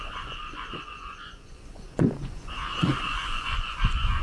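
A steady chorus of calling animals made of rapid pulsing calls, which breaks off for about a second in the middle and then resumes. A single sharp knock sounds about two seconds in.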